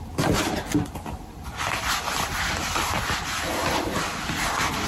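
Tanning mitt rubbing self-tan foam over the skin of an arm: faint, soft rubbing, with two light knocks about half a second and half a second in.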